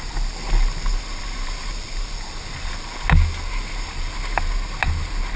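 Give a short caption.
KTM dirt bike coasting down a dirt trail with no engine sound: tyres rumbling over the ground and the bike rattling.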